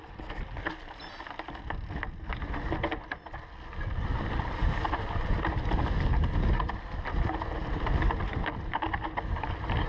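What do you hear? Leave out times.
Canyon Grand Canyon CF SL 8.9 mountain bike riding fast down a rough dirt singletrack: tyre rumble and wind on the microphone, with constant clattering from the bike over the bumps.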